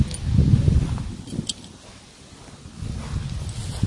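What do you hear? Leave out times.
Footsteps across grass with a low, uneven rumble of handling and wind noise on a phone microphone, rising and falling.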